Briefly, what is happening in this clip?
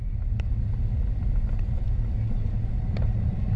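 Cabin noise over the wing of an Airbus A380-861 on its takeoff run: a loud, steady low rumble from its Engine Alliance GP7200 turbofans at takeoff thrust and the wheels on the runway, with scattered sharp knocks and rattles.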